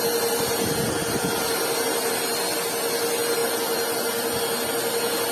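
WAP Life Speed 2-in-1 upright vacuum cleaner (2000 W) running steadily, a constant motor whine over a steady rush of air.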